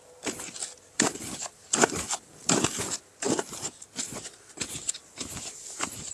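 A long-handled digging tool with a metal blade striking and scraping into a burrow in dry, sandy soil, in a steady run of short chopping strokes about twice a second, with loose sand and clods trickling between them.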